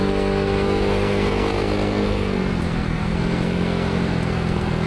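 Yamaha Mio scooter's engine, bored up to 150 cc and still being run in, running under way at gentle throttle. Its note holds steady, then drops to a lower steady note about two and a half seconds in.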